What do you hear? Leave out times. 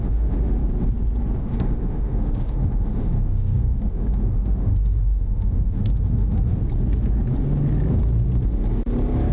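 Patrol car's engine and road noise heard from inside the cabin during a high-speed pursuit. The engine note rises and falls as the car accelerates and eases off, over a constant low rumble of tyres and wind.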